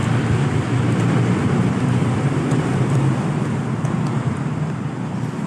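Vespa two-stroke engine, fitted with a Japanese carburettor and a Yamaha RXZ reed valve, running steadily at low speed.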